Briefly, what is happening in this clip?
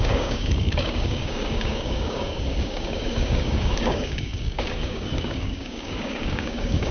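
Mountain bike descending a dirt trail: a steady low rush of wind and tyre noise with rattles and knocks from the bike over bumps.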